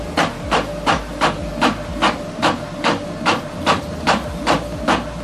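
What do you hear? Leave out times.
Epson Expression Home XP-5200 inkjet printer printing a page.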